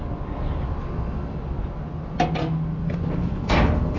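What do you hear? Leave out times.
Steel sliding side door of a commercial dumpster being worked open.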